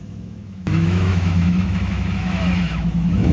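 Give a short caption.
Off-road 4x4 engines revving hard, the pitch repeatedly climbing and falling with the throttle, in several stretches that cut abruptly from one to the next.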